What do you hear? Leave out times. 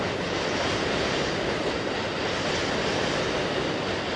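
Amtrak passenger train crossing a low trestle bridge, its coaches rolling past with a steady noise of steel wheels on the rails and a faint, regular clacking.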